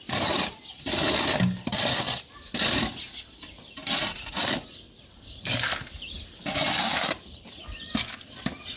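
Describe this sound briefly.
A mason's trowel scraping and mixing mortar in a plastic bucket.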